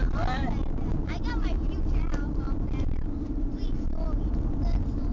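Car cabin noise while driving: a steady low engine and road rumble, with a voice speaking indistinctly over it on and off.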